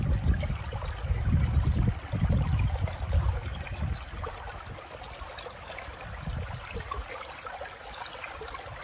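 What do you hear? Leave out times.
Shallow Ganga river running over and around stones, heard up close: a steady rush and babble of water.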